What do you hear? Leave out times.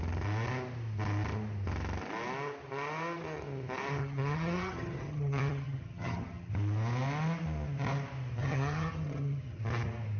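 Ford Ka's four-cylinder engine revved repeatedly through a new 2.5-inch cat-back exhaust with a Borla Pro XS muffler. It idles briefly.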